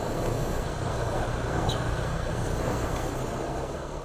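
Honda ADV150 scooter's single-cylinder engine running at a steady cruise, with wind and road noise from riding, fading slightly near the end.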